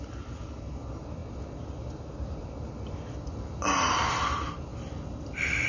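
A breathy exhalation about three and a half seconds in, lasting about a second, and a shorter one near the end, over a steady low rumble.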